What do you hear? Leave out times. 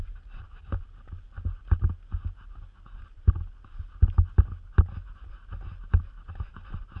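Camera carried by a runner on a dirt forest trail: a steady low rumble of motion and wind on the microphone.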